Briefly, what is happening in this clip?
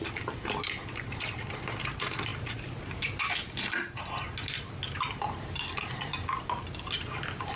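Close-up mouth sounds of someone eating hard candy cane: frequent irregular clicks of the candy against teeth, with small wet smacks and sucking.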